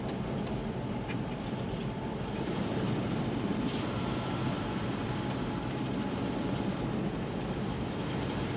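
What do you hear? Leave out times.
Steady road noise of a vehicle cruising at freeway speed, heard from inside the cabin: tyre rumble, engine drone and wind blending into an even, unbroken noise.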